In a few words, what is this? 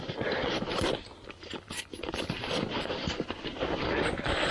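backpack rummaging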